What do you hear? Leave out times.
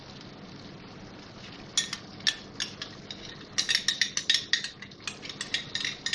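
Onion and spice masala frying in oil in a non-stick pan with a steady low sizzle.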